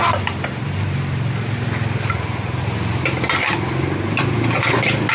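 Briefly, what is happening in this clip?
Metal spoon clinking and scraping against an aluminium pot as minced-meat larb is mixed and scooped out.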